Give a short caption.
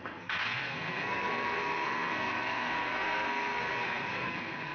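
Semi-automatic two-head flowmeter cooking-oil filling machine: a few clicks.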